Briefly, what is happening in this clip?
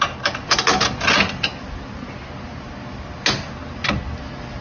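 Sharp metallic clicks and clinks of the steel front track bar bolt being handled and fitted by hand into the frame bracket hole.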